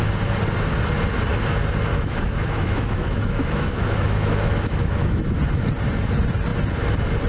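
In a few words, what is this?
boat engine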